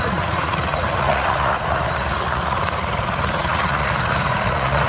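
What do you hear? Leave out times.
Airbus Helicopters AS 355 Écureuil 2 twin-turbine helicopter flying low, a steady drone of main rotor and turbines.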